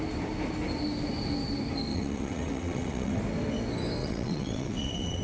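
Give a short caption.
JR 205 series electric commuter train rolling slowly along the station track, its wheels rumbling on the rails.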